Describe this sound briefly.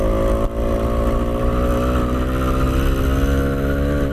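80cc Zeda two-stroke bicycle engine at full throttle.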